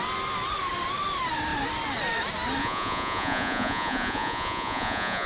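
FPV racing quadcopter's brushless motors and propellers whining, the pitch swooping up and down with the throttle and dropping sharply near the end as the throttle is cut.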